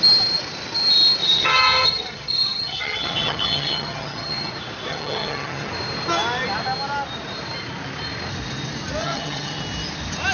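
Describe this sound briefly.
Road traffic running steadily, with motorcycles and auto-rickshaws passing, and vehicle horns tooting several times.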